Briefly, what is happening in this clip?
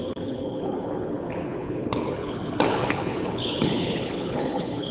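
Badminton rally in a large echoing hall: rackets strike the shuttlecock with sharp cracks about a dozen times, with short high squeaks of shoes on the court between the hits.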